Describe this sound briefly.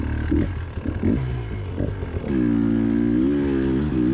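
KTM 300 EXC two-stroke single-cylinder enduro engine being ridden over rough ground, its pitch rising and falling again and again as the throttle is worked on and off.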